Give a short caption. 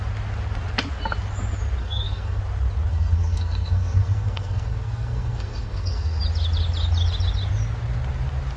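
Small birds chirping on and off over a steady low rumble, with a couple of sharp clicks as the wooden hive frames and boxes are handled.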